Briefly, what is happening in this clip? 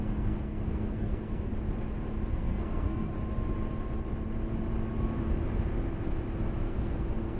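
2022 Can-Am Ryker 900's three-cylinder engine running at a steady pitch at road speed, under a steady rush of wind and road noise.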